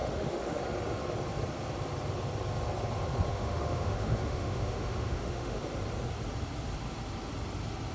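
Two CSX diesel locomotives approaching, their engines making a steady low rumble.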